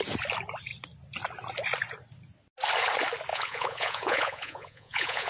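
Muddy rice-paddy water splashing and sloshing in irregular bursts as someone wades and works in the flooded field. The sound cuts out for an instant about halfway through.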